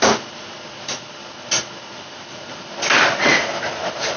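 A cat moving about on a desk: a few light taps in the first two seconds, then a louder scuffling noise starting about three seconds in.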